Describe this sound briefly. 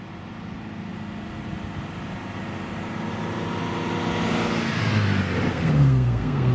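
A dark MPV's engine pulling up a steep hill. It grows steadily louder as the car approaches.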